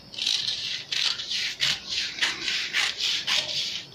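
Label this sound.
scissors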